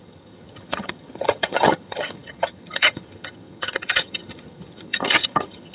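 Irregular clicks, taps and light rattles of small parts being handled, starting about half a second in: the plastic chassis and servo parts of a mini RC crawler, and tools, knocking against a wooden workbench.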